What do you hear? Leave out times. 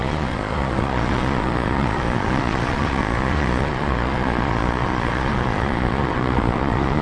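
Steady engine and road noise of a moving vehicle, heard from on board while riding.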